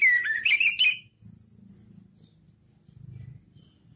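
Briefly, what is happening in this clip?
Orange-headed thrush singing.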